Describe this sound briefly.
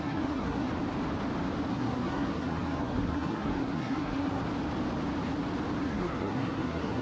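Cessna 210D Centurion's six-cylinder engine and propeller in steady cruise, a constant drone with a strong low hum, mixed with the rush of airflow over a wing-mounted camera.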